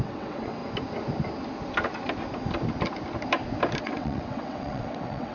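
Ratchet and socket worked on a bolt on a garden tractor's steel frame: scattered sharp metallic clicks and clinks, coming in small bunches about one and a half and three and a half seconds in, over a steady background hum.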